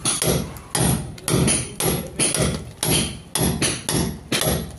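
Club hammer striking a chisel held against a brick wall, about two blows a second, each strike ringing briefly: the chisel is cutting a channel in the brickwork for electrical wiring.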